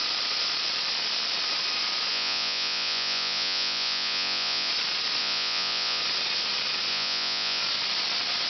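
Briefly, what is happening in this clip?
Floor sander with a dust-extraction hose running on a bare hardwood floor: a loud steady hiss with a faint whine.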